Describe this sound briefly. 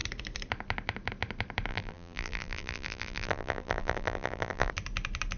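Fast typing on a Monsgeek M1W aluminium mechanical keyboard fitted with factory-lubed Wuque Studio Morandi linear switches: a dense stream of rapid keystrokes. For most of the stretch it is the sharper, clacky build.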